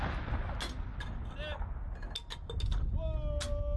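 Army ceremonial salute guns firing blank rounds, heard as a deep rolling rumble with a few sharp cracks. A voice calls out a long held command near the end.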